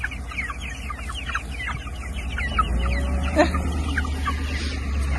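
A flock of young white broiler chickens peeping and chirping as they run through grass after the person feeding them: many short, falling chirps overlapping, over a steady low rumble.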